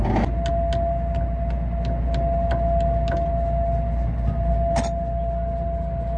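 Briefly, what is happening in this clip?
Hyundai excavator running with its engine bay open: a steady low engine hum with a steady high whine over it, and scattered sharp metallic clicks and taps.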